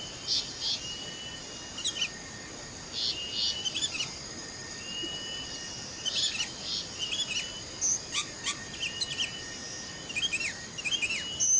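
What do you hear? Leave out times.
Small birds chirping and calling in many short, high notes, over a steady high insect hum.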